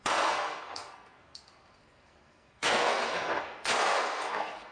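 Three shots from a 5.56/.223 AR-15 rifle with a 20-inch barrel, each ringing out and dying away over about a second. The first shot comes alone, and the other two follow about a second apart roughly three seconds in. A couple of fainter sharp clicks come after the first shot.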